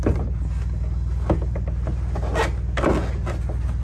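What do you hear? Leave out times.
Clear plastic windshield being pressed onto the hood of a 2022 Ski-Doo MXZ XRS 850 snowmobile, its three mounting nubs popping into place.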